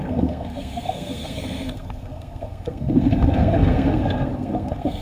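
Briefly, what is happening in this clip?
Scuba diver breathing through a regulator underwater: a hiss on each inhale.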